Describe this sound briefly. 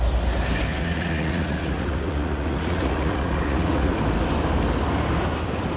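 Freight wagons rolling past, the wheels clattering steadily over the rail joints.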